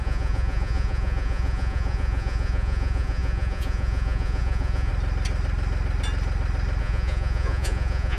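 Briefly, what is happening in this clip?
An engine running steadily.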